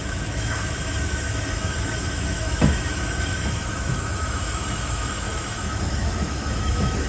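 Steady mechanical rumble and hiss of commercial kitchen background noise, with a faint high whine and one short knock about three seconds in.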